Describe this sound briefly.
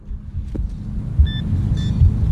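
Nokta Makro Simplex metal detector giving short, high-pitched target beeps in clusters as the coil is swept back and forth over a target, a signal that could be a silver dime.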